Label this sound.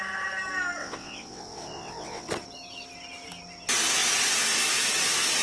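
rooster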